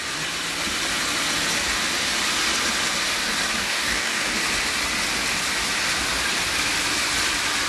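Märklin HO model trains running on the track: a steady, even whirring hiss of wheels and motors that keeps going without a break.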